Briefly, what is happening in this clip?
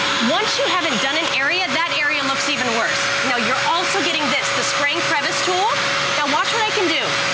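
Bissell Spot Clean Pro portable carpet deep cleaner running steadily: its motor holds one constant mid-pitched whine over a rushing suction hiss while the hand tool is worked over the carpet.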